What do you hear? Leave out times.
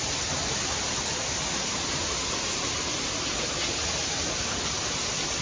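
Steady rushing of a small waterfall pouring into a pond, an even hiss with no breaks.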